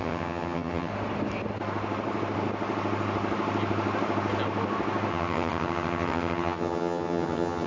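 Boat engine running steadily under way, a low droning hum under a rushing hiss; the engine note shifts slightly about six and a half seconds in.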